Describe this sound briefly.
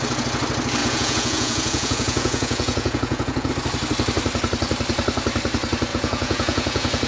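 Engine-driven homemade circular sawbench running steadily while its large blade rips a trembesi (rain tree) log into boards. Under the even beat of the engine, the hiss of the blade in the wood rises and falls as each pass is fed through.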